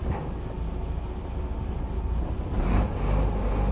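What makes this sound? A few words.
boat engine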